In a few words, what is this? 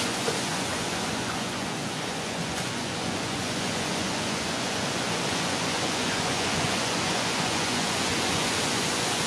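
background noise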